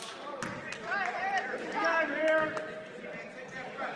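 A basketball bouncing on a gym's hardwood floor, a few irregular thuds, among people shouting and calling out; the voices are loudest around the middle.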